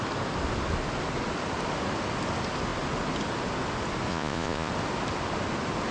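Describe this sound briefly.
River water running steadily over a rocky riffle into a pool: a constant, even rushing.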